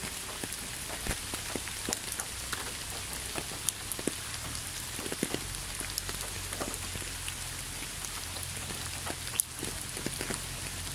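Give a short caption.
Steady rainfall, with many separate drops landing close by as sharp little ticks over an even hiss.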